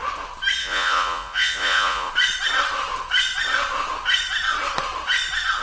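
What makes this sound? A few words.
animal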